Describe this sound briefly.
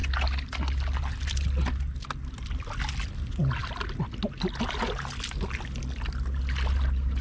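Water splashing and sloshing in short irregular bursts, over a steady low rumble.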